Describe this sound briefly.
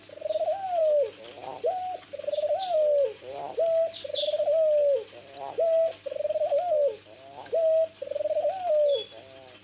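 White (albino) turtle dove cooing over and over in a long run of rolling, rising-and-falling coo phrases.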